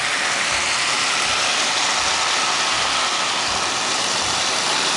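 Steady sizzling hiss as water is poured from a glass into a hot pan of pork on a gas burner.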